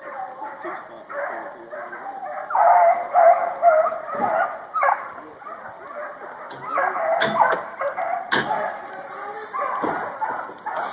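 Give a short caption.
Hunting hounds baying and yelping in chorus while running a deer through the woods.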